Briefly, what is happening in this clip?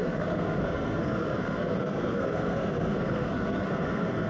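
Whitewater rushing over rocks in a small stream cascade right beside the microphone: a loud, steady roar.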